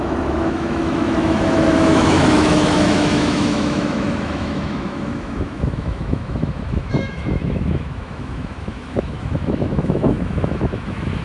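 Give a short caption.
City road traffic: a steady wash of passing cars.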